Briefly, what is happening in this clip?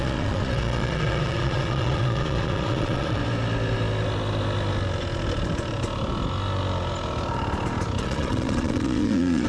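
Dirt bike engine running at a steady cruising pitch.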